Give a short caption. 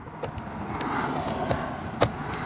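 Scattered sharp clicks and scrapes of a metal tool being pushed and worked in the release holes behind a car's steering wheel, probing for the spring clips that hold the driver's airbag.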